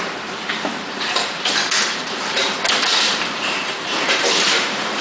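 Heavy rain falling in a thunderstorm: a steady hiss of rain with irregular sharp taps of drops striking the window and nearby surfaces.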